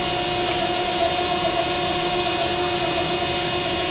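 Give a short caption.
Carell 303CN3i CNC hydraulic roll bending machine running in its automatic cycle, the rolls feeding the workpiece back through the straight section: a steady machine hum with a constant high whine.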